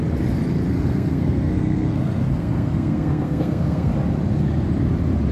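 Steady road traffic: cars driving past close by, a continuous low rumble of engines and tyres.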